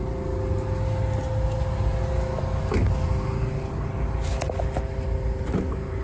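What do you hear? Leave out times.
2010 Honda Pilot's doors being handled and shut: a few sharp thumps.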